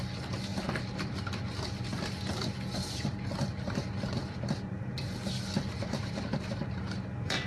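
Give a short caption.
Wire whisk stirring a thick chocolate mixture in a stainless steel bowl, making irregular scraping and clinking strokes against the metal over a steady low hum.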